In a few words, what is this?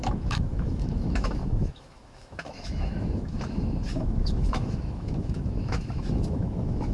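wind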